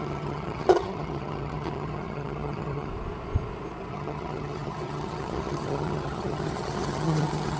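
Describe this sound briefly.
Tractor engine running and revving up under load as it drags the heavy boiler on its timber skids across the concrete, with occasional sharp knocks and clunks.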